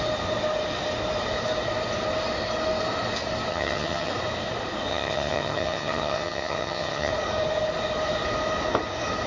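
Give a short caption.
JR East E233-1000 series electric train running at steady speed, heard from the leading car: constant rumble of wheels on rail with a steady whine of several held tones.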